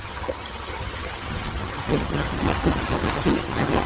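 Water rushing steadily in a rocky stream. From about two seconds in, irregular splashing and low thumps join it, from people moving through the water.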